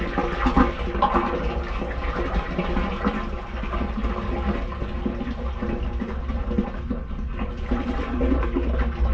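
Flush water gushing out of a small inlet pipe and splashing into the water in the sewer channel below, running through the freshly cleared drain.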